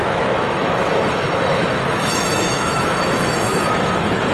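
Freight train of tank cars rolling past with a steady rumble of wheels on rail; a little past halfway a high, ringing wheel squeal sets in as the wheels grind through the curve.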